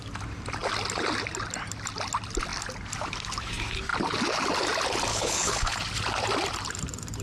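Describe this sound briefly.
Spinning reel being cranked as a hooked trout is brought in: a light mechanical gear whir with scattered sharp clicks, among faint voices.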